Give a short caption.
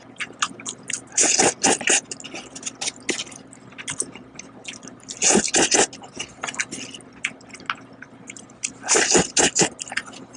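Close-up eating sounds of instant cup noodles.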